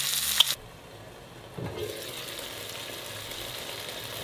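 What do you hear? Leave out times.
Bacon, onion slices and hamburger patties sizzling as they fry in pans, a dense hiss that breaks off and resumes at a couple of edits.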